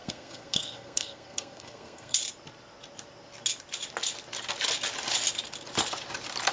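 Small plastic game pieces and packaging being handled and packed into a cardboard box: light, irregular clicks and rattles, busier in the second half.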